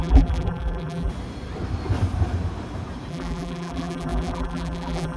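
1912 Polson No. 2 steam locomotive sitting at idle: a steady low rumble under escaping steam hiss, with a few uneven heavier thumps, the loudest a little under half a second in and around two seconds in.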